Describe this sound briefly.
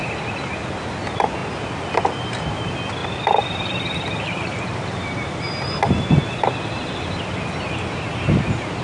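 Strutting wild turkey gobbler making about ten short, sharp spits at irregular spacing, the sounds of its strut display. Faint songbird chirps and a trill sound in the background.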